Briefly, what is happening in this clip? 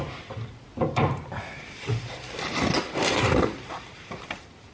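Metal clanks and knocks of a socket and long breaker bar being fitted and heaved on a tight 18 mm front-suspension fastener.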